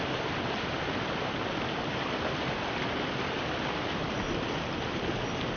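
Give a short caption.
Steady rush of a fast river running over rocks.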